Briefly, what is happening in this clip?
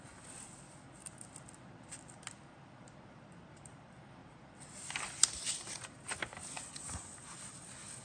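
Paper instruction booklet rustling as its pages are handled and turned.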